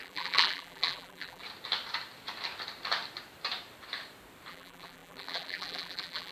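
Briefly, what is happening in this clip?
A 3x3 Rubik's cube being turned quickly by hand: its plastic layers click and clack in fast, irregular runs of turns, with short pauses between runs.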